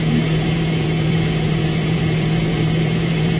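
A faint, steady low hum with a light hiss over it, unchanging throughout: background noise under the commentary.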